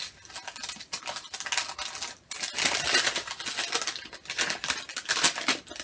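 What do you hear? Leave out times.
Small gift wrapping being torn open and crinkled by hand as a little package is unwrapped.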